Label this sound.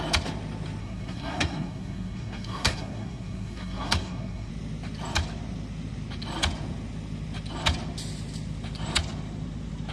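pile driver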